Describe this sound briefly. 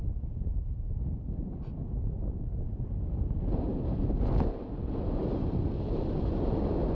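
Wind buffeting a camera microphone in paragliding flight.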